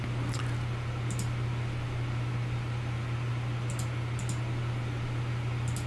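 A handful of short computer mouse clicks, about five spread over several seconds, over a steady low hum.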